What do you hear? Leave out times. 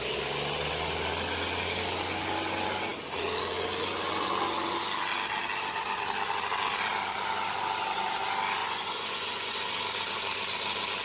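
Tractor diesel engines running hard and revving, their pitch rising and falling several times as the hitched tractors pull against each other in a tug-of-war.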